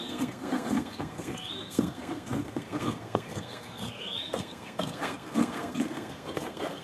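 Window screen mesh and scissors being worked against a cardboard box: soft rustling and scattered light clicks. Three short, high, rising-and-falling chirps sound about two seconds apart.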